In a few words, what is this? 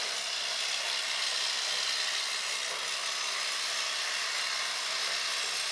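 hiss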